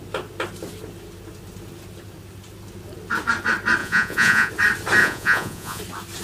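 A rapid series of short, nasal, quack-like animal calls, about four a second, starting about halfway through and lasting a couple of seconds. A few soft knocks come just before.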